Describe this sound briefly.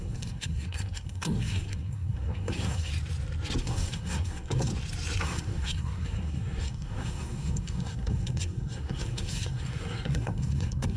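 Hand tools working on steering box bolts: scattered metal clinks and taps.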